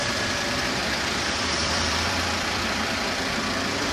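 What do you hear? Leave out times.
Street traffic noise.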